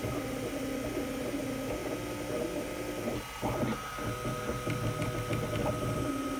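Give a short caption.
FDM 3D printer at work: its stepper motors whir in shifting, stepping tones as the print head moves back and forth, over a steady high whine from the fan.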